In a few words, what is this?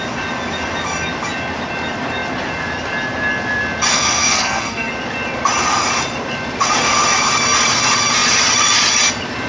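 freight train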